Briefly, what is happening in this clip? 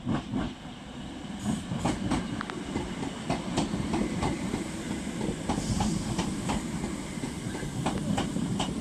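Northern passenger train rolling into the platform.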